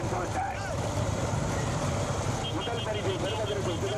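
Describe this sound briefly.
A pack of motorcycle engines running steadily close behind racing bullock carts, with people's voices heard over them throughout.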